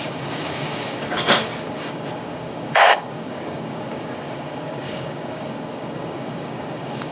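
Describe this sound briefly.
Handling noise and faint button clicks on a Yaesu VX-8DR handheld radio.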